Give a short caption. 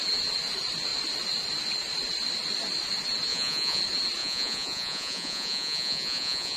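Night insects in a forest keeping up a steady high-pitched drone over a soft hiss.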